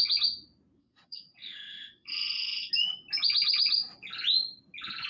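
A pet bird chirping and singing in a string of short high calls, some run together as quick trills, with brief pauses between them.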